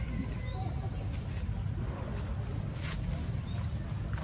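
Outdoor ambience: a bird gives a short rising call about a second in, with a few soft rustles and a steady low rumble underneath.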